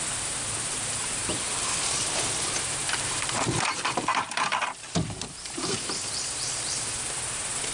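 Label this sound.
insects and birds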